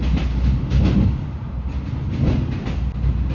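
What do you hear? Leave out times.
A railway passenger train running on jointed track.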